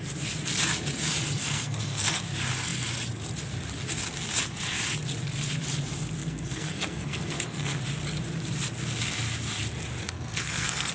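Hands squeezing and crumbling a damp clump of gritty red material: a continuous grainy crunching and rustling with irregular sharper crunches. Near the end loose grit pours down onto the pile.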